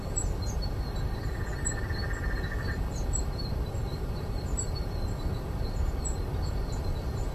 Tathra: Night insects/birds/amphibians